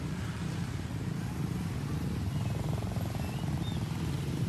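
Motorcycle engines running close by, a steady low drone.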